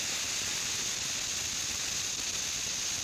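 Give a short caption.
Loud, steady rush of wind over a camera mounted on a moving motorcycle at road speed, covering any engine sound.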